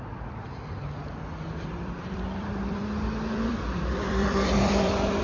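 A car driving past. Its engine note climbs steadily as it approaches and drops as it passes about three and a half seconds in, with the tyre noise loudest about a second later.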